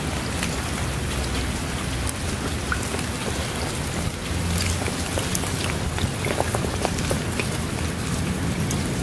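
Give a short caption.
Steady rain falling on wet ground and into a shallow puddle: an even hiss with many sharp, close drop ticks scattered through it.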